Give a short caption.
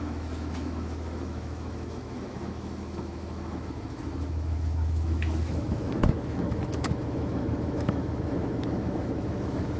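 Inside a 1999 NovaBus RTS transit bus.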